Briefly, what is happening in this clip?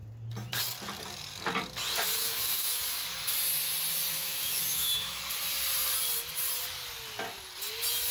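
Electric angle grinder with an abrasive disc grinding rust off steel. Its motor whine holds steady and dips briefly when the disc is pressed into the work.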